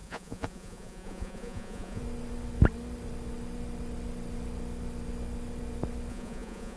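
Steady low hum over background noise, with a few sharp clicks; the loudest click comes just after two and a half seconds in.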